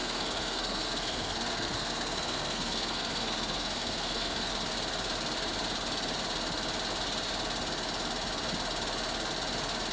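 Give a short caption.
Steady mechanical running noise with hiss, unchanging throughout.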